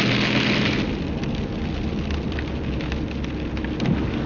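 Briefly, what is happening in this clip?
Heavy rain on a car being driven, over the engine's low hum.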